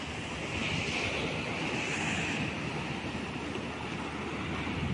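Sea surf breaking and washing over shore rocks, a steady rush that swells about a second in as a wave comes through, with wind on the microphone.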